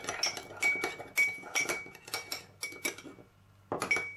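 Metal spoon stirring a little salad dressing in a ceramic cup, clinking against the cup's sides with a short ringing tone, about twice a second. The clinks pause briefly, then one or two more come near the end.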